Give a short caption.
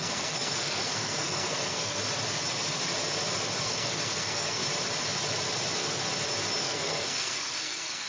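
Thrush S2R-T34 crop duster's Pratt & Whitney PT6A-34 turboprop running steadily, with a high turbine whine over the propeller noise.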